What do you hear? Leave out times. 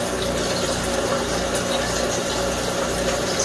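Aquarium filter running: a steady trickle and splash of water with a faint low hum.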